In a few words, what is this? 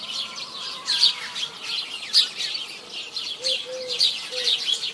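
rooster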